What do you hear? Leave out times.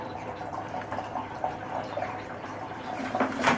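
Small indoor fountain trickling steadily, broken by irregular splashes as a green-winged macaw bathes in its basin, shaking her wings in the water.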